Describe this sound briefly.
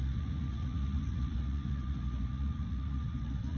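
Jet airliner cabin noise on final approach: the steady low rumble of the engines and airflow heard from a window seat.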